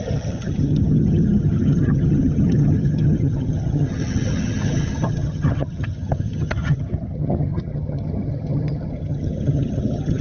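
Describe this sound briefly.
Scuba regulator breathing underwater.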